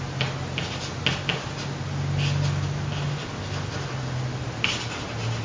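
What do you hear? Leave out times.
Stick of charcoal scratching and rubbing on drawing paper in short, irregular dabbing strokes as small trees are put in; faint.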